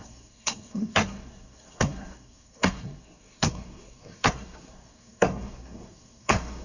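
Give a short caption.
Hand hammer striking a red-hot billhook blade on a small anvil.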